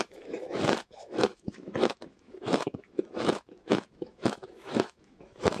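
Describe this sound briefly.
Matcha-dusted shaved ice being bitten and chewed close to a lapel microphone: a steady run of sharp crunches, with a few denser, thicker stretches of crunching.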